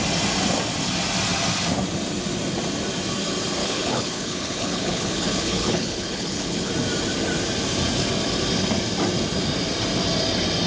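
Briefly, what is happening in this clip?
GWR Modified Hall 4-6-0 steam locomotive No. 6990 Witherslack Hall moving slowly with steam escaping at its cylinders.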